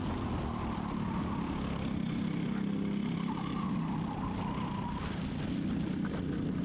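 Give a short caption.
Briggs & Stratton four-stroke kart engine running at racing speed, heard from on board the kart, its pitch rising and falling with the throttle through the corners. Rushing noise over the engine note.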